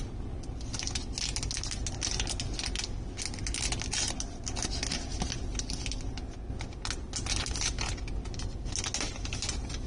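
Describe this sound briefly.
Magic: The Gathering booster pack's foil wrapper crinkling and tearing as it is opened by hand, in an irregular run of short crackles.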